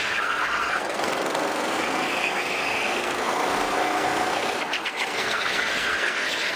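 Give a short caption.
Go-kart engine running hard.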